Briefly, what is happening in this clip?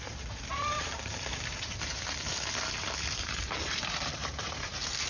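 Water poured from a height onto raw tiger shrimp in a perforated metal pan, splashing and running out through the holes.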